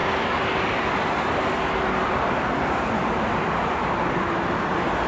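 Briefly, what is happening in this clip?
Steady road traffic noise.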